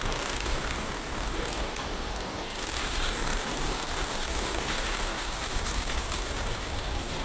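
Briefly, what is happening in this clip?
A spinning fishing reel being cranked to retrieve a hooked fish, a steady mechanical whirring with faint clicks, over steady wind and surf noise.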